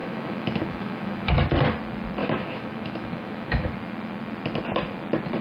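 Scattered clicks of a computer keyboard and mouse, single taps with quiet between, and a louder cluster of clicks about one and a half seconds in.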